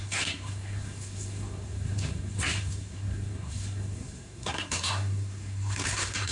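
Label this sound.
clinks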